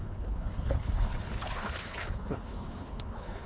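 Water trickling and dripping off a wet cast net and its rope as they are hauled up out of the water hand over hand, with a low steady rumble underneath and a few small ticks.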